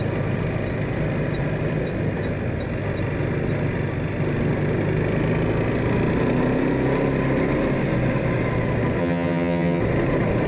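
Quad bike engine running steadily at low riding speed, getting a little louder about halfway through.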